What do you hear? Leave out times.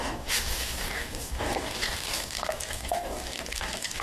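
Labrador retriever biting and chewing raw duck close to the microphone: a run of short, sharp crunches and gnawing.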